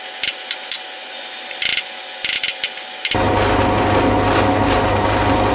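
Light, uneven hammer taps on a steel bar held in a lathe's four-jaw chuck, nudging it true. About halfway through, these give way abruptly to a small metal lathe running steadily with a low hum while a center drill in the tailstock chuck drills the end of the 1045 steel bar.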